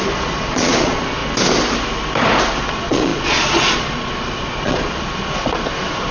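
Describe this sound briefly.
Footsteps on a hard floor, about ten steps at a walking pace, over a steady background hiss.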